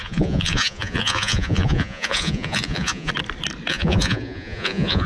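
Rapid, irregular clicks and knocks from a fishing rod and reel being handled close to a body-worn camera, over a low wind rumble on the microphone.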